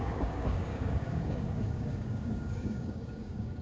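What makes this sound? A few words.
tram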